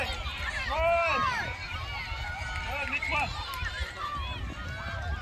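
Raised voices shouting and calling across an open sports field, loudest right at the start and again about a second in, then a scatter of fainter calls. A steady low rumble of wind on the microphone runs underneath.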